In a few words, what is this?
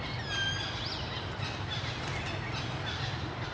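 animal calls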